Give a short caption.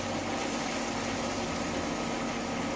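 Rice and freshly poured boiling water bubbling steadily in a pan on an induction hob, with the hob's steady hum underneath.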